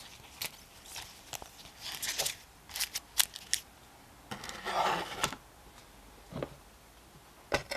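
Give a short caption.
Hands handling trading cards in clear plastic holders and sliding them into a laser-cut wooden box: irregular rubbing, scraping and clicking.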